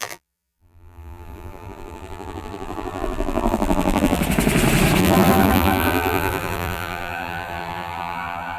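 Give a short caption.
Computer keyboard typing in stop-start bursts of rapid clicks.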